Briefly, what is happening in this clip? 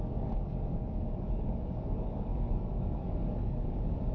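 Porsche Panamera Turbo's twin-turbo V8 at full throttle from a launch, heard from the cabin.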